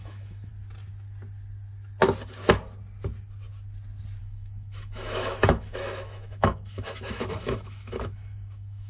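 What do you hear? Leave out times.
Small wooden box being handled and set down on a wooden shelf: a few sharp knocks with wood rubbing and sliding.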